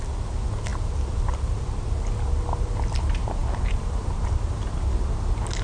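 Close-miked chewing and biting of choux cream puffs with pink chocolate glaze: soft mouth sounds with scattered small clicks and smacks, over a steady low hum.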